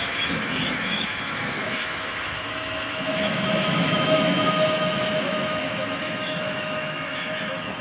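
PESA Elf electric multiple unit moving slowly along the platform: a whine, typical of electric traction motors, that sinks a little in pitch at first and then holds steady, over wheel and rail rumble.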